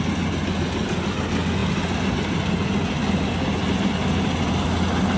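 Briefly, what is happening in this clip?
Kubota combine harvester's diesel engine running steadily.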